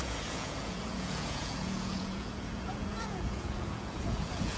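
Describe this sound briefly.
Car driving slowly, its low engine and tyre rumble heard from inside the car.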